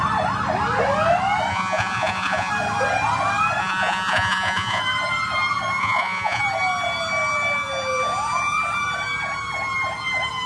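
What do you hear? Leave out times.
Several fire truck sirens sounding at once, slow rising-and-falling wails overlapping fast repeating yelps, over the low rumble of the trucks' engines as they roll slowly past.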